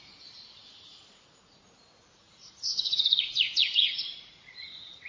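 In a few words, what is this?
songbird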